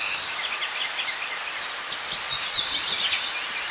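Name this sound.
bird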